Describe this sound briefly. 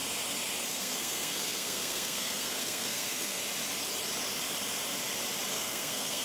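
White noise played through an Edifier D12 Bluetooth speaker: a loud, steady hiss. Its tone shifts several times as the front grille is held in front of the drivers and taken away again, showing how the grille colours the speaker's sound.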